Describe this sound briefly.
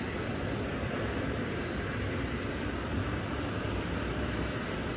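Antonov An-124 Ruslan turbine noise during engine start-up on the ground: a steady rushing roar.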